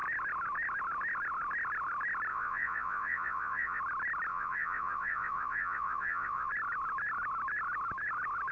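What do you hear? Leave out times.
Shortwave digital-mode broadcast through the receiver.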